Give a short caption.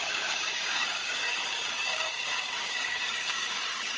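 Handheld angle grinder cutting ceramic tile: a harsh, steady grinding with a high motor whine.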